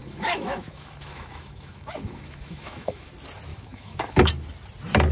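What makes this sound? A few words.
puppy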